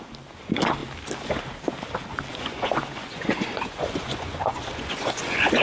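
Footsteps of several people walking over dry grass and forest litter: irregular crunching steps that start about half a second in.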